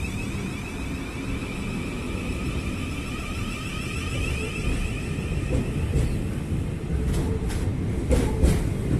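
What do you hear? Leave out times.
Southeastern Class 707 (Siemens Desiro City) electric multiple units pulling out.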